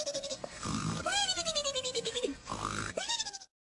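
A loud animal call repeated three times: each cycle is a short harsh rasping stretch followed by a long call that falls slowly in pitch. The last call is cut off abruptly near the end.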